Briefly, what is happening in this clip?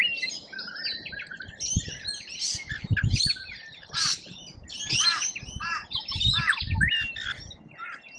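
Rainbow lorikeets and noisy miners calling at a feeder: a dense mix of shrill chirps, squawks and chatter.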